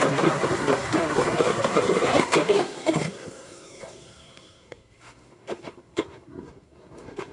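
Small electric blender's motor running loud and rattling, then switched off about three seconds in and winding down with a falling whine, followed by a few light clicks and knocks as it is handled. The machine is broken by this run, blamed on too heavy a hand.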